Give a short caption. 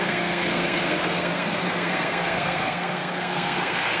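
Ditch Witch JT9 directional drill's engine running steadily, with a hum that shifts in pitch a few times as the machine works.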